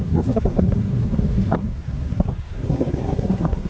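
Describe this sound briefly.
Heavy rain hissing steadily, with gusts of wind buffeting the microphone in irregular loud rumbling bursts.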